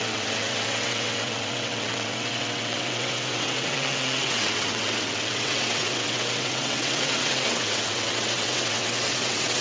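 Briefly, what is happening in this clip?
Yamaha XS650 parallel-twin engine of a vintage racing sidecar at race pace, heard onboard. The engine note climbs under acceleration and drops sharply at each gear change and into corners, over heavy wind noise on the microphone.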